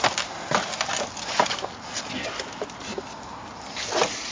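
Several sharp knocks and scrapes of precast concrete balusters being handled and seated between the base and the top rail, with a cluster in the first second and a half and one more about four seconds in.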